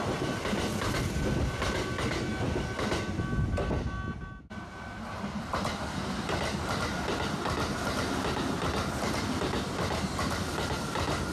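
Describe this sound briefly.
Kintetsu electric trains running past a platform, wheels clicking over the rail joints.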